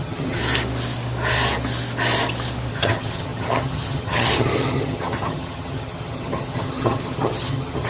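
Felt-tip marker drawing lines and writing numbers on graph paper: a string of short, separate scratchy strokes, over a faint steady low hum.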